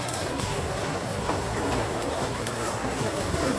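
Low murmur of a seated audience under a large tent, with a few faint knocks and clicks.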